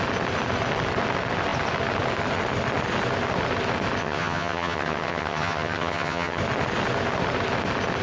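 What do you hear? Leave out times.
Heavy rain falling steadily and splashing on a concrete wall top: a dense, even hiss made of countless small drop hits, with no change in strength.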